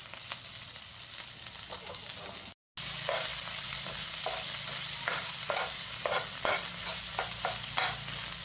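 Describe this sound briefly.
Minced garlic and other chopped ingredients sizzling in hot oil in a nonstick frying pan, a steady frying hiss, with a metal ladle scraping and clicking against the pan.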